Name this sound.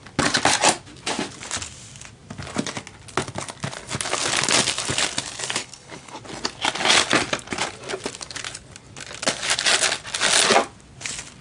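plastic wrapping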